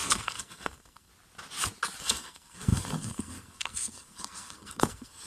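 A5 copy paper rustling and crackling as it is folded in, with fingertips pressing and creasing the folds against a tabletop; a brief lull about half a second in.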